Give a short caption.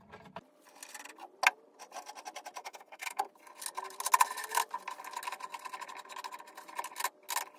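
Scattered knocks and clicks of metal and wood parts being handled on a workbench.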